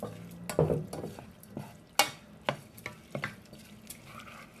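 Wooden spoon stirring and tossing minced chicken larb in a stainless steel pot: a wet, rustling squelch of the dressed meat with irregular sharp knocks of the spoon against the pot, the loudest about two seconds in.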